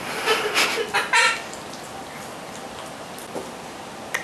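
Pug giving a few short, high whines, the loudest about one and a half seconds in. A few light clicks follow near the end.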